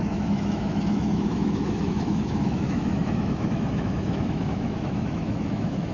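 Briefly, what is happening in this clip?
New Holland TC-series combine harvester running steadily while cutting alfalfa with its grain header, a loud, even engine drone with a constant low hum.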